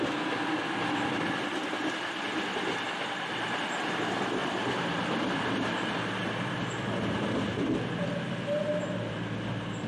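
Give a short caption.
A train running past on the rails, with knocks from the wheels over the track.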